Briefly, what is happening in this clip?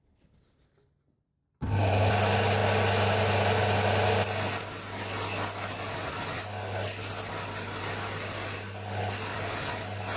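Bench belt-and-disc sander running steadily, with a rusty steel axe head held against the moving abrasive belt and ground to take out the rust pitting.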